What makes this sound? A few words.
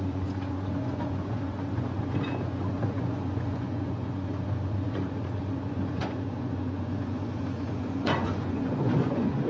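vehicle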